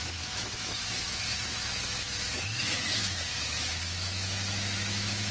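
Off-road 4x4's engine working as the truck crawls over a rock ledge. It revs up about halfway through, holds a higher steady pitch for a few seconds, then drops back near the end.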